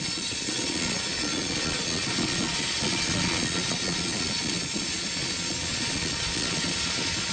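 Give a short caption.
Coal train's freight cars rolling by, their steel wheels squealing steadily on the rails in several high tones over the rumble of the wheels.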